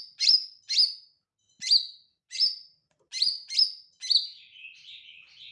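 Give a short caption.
Green leafbird (cucak ijo) singing.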